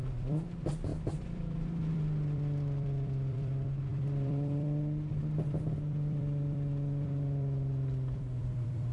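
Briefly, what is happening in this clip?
Infiniti G37's 3.7-litre V6 with an ISR aftermarket exhaust, heard from inside the cabin while driving.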